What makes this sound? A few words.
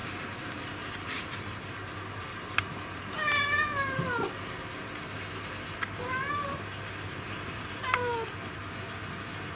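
cat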